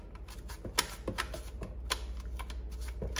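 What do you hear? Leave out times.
Yellow squash being sliced on a handheld plastic mandoline slicer: a quick, uneven run of sharp clicks, one for each stroke of the squash across the blade.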